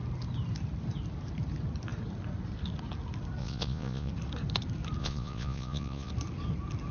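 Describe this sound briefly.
A cat chewing raw fish, with scattered short clicks and smacks of its teeth and mouth over a steady low hum.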